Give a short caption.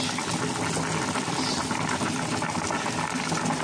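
Chicken broth boiling hard in a pot around a whole chicken on high heat: a steady bubbling crackle, with a few light clicks.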